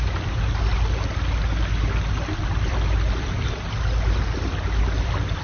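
Water washing along the hull of an aluminium sailing yacht under way on near-silent electric motors, with a low, uneven rumble underneath.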